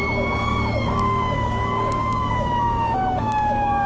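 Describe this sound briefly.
Fire apparatus siren wailing, heard from inside the cab over the truck's engine drone.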